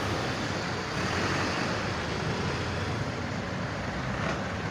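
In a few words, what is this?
traffic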